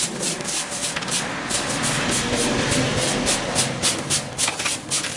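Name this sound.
broom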